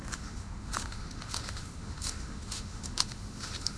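Footsteps crunching on dry leaves and grit on asphalt, a few irregular crunches a second, over a steady low rumble of wind on the microphone.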